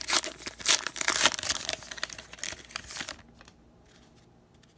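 Baseball card pack wrapper being torn open and crinkled: a quick run of tearing and crackling that stops a little over three seconds in.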